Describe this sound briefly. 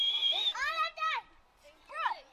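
Children's voices.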